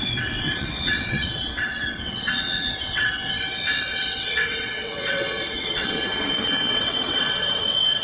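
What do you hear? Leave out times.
GO Transit bilevel commuter train pulling into a station.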